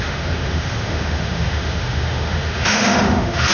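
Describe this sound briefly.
Cordless impact wrench running in short bursts to tighten bolts on an aluminum frame brace.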